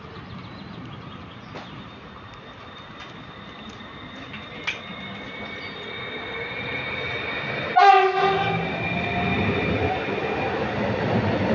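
EN75 electric multiple unit (a Stadler FLIRT) running into the station. Its rolling noise and a faint whine grow louder as it nears. About seven and a half seconds in it sounds one short, loud horn blast, and the cars then roll past louder.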